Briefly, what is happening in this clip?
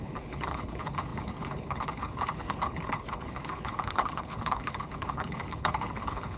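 Heavy thunderstorm rain falling on the paved driveway and street, with many close drops tapping.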